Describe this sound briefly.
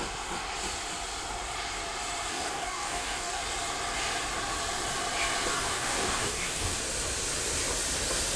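GWR steam locomotive No. 2999 'Lady of Legend' working a freight train past: sharp chimney exhaust beats with a hiss of steam, the beats quickening as it draws near.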